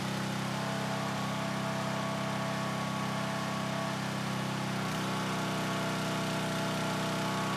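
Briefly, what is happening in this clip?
An engine running steadily at an even speed, with its pitch stepping to a new level a few times along the way, as from the machine handling logs with a grapple.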